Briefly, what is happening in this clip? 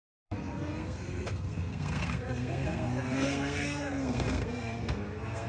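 Silence.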